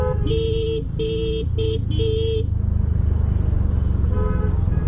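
Vehicle horns honking in road traffic: a horn note that stops just after the start, then four honks in quick succession, and one more short honk near the end. Under them runs a steady low rumble of wind and road noise from riding.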